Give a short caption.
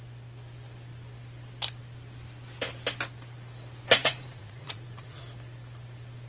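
Adhesive tape being handled and pressed down over wiring on the car stereo's chassis: irregular small clicks and crinkles.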